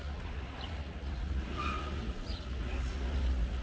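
Steady low rumble of outdoor street noise, with a few faint high chirps about two seconds in.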